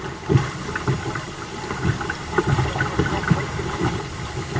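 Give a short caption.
Water slapping and splashing irregularly against the hulls of a sailing kayak catamaran, two kayaks joined by a frame, as it moves through small waves.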